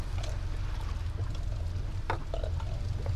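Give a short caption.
Steady low rumble aboard a small boat.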